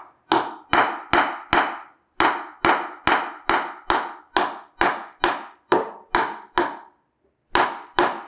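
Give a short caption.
Mallet blows knocking a glued wooden joint home, a leg seated into its dovetailed rail.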